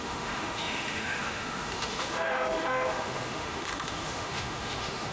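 A horn sounds two short blasts back to back about halfway through, each held at one steady pitch. A few faint clicks follow about a second later.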